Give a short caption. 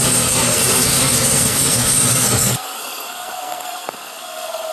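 Electric angle grinder with an abrasive disc grinding plasma-cutting slag off a steel saw blade: a loud, harsh grinding noise with a high whine.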